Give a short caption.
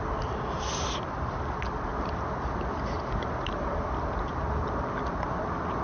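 A man chewing a mouthful of soft, runny apple dump cake, with a few faint mouth clicks, over steady outdoor background noise.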